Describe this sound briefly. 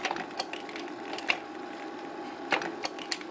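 Kodak Carousel S slide projector running steadily, its fan and motor giving a constant tone.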